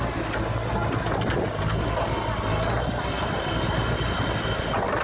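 JCB backhoe loader's diesel engine running steadily while the backhoe arm swings round and lowers, with several metallic clanks and knocks from the arm and bucket, the loudest near the end.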